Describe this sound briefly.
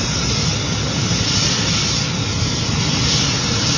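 A Bell 430 helicopter's twin turbine engines and main rotor run on the ground, making a steady high whine over a continuous rushing noise.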